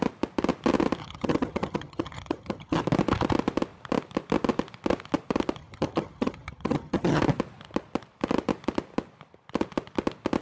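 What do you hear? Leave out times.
Professional closing fireworks display.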